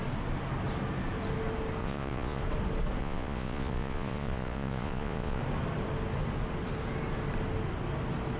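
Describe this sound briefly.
Steady outdoor city background noise: a low rumble with a hum that holds one pitch, coming and going.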